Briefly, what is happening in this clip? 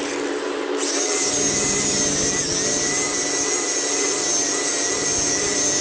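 Angle grinder with a sanding disc running steadily, sanding the boat's transom.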